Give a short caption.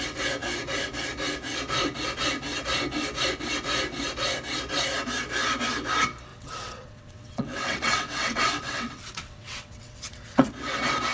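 Sandpaper on a hand sanding block rubbed back and forth over a carved wooden half-hull model in quick, continuous strokes.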